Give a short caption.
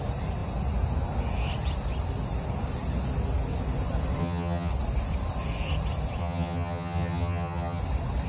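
A steady, high-pitched chorus of insects over a low, steady rumble.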